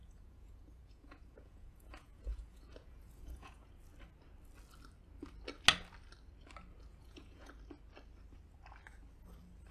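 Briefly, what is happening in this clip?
Close-miked chewing of smoked sausage and rice, with soft wet mouth sounds and many small clicks. Two sharp clicks stand out.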